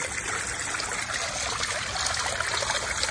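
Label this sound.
fountain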